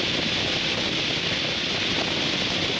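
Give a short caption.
Steady wind noise on the microphone of a riding 2003 Harley-Davidson V-Rod, with the bike's liquid-cooled Revolution V-twin running steadily underneath.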